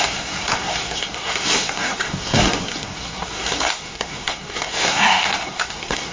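Small metal clicks and scrapes of a hand tool working the spring-loaded reverse servo retaining clip in a 4L80E transmission case, irregular and spaced out, with one sharper click about two and a half seconds in.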